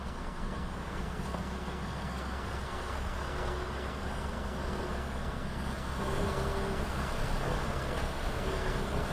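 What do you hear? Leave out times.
Engine of a vintage crawler cable dragline running steadily under load as its winches are worked.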